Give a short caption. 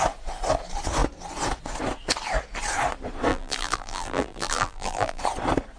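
Crunching of a white block of carbonate ice being bitten and chewed: a dense, unbroken run of crisp crackling crunches.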